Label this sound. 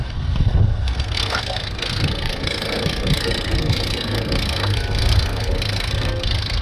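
wind noise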